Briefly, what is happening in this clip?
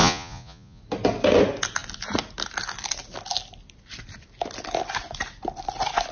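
Slime being squeezed, pressed and pulled apart by hand: dense runs of crackling, popping clicks.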